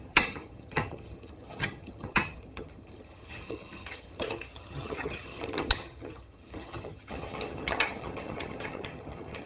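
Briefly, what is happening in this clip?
A plastic garden-hose quick connector being worked onto the pump's brass water inlet by hand: a series of sharp clicks and knocks with rustling handling between them.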